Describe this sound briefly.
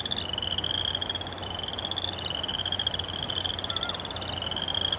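A frog chorus trilling without a break.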